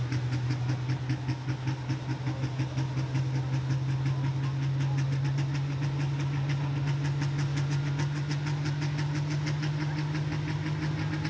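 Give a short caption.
Turbocharged diesel engine of a Pro Stock pulling tractor holding steady revs at the line, with a turbo whine slowly climbing.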